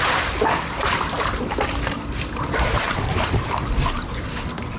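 Pool water splashing and lapping as a miniature schnauzer paddles, with scattered small splashes. The splashing is heaviest in the first second and then settles.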